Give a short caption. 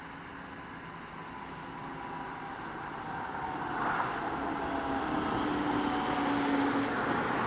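Scania Streamline truck pulling a loaded trailer drives past on a wet road.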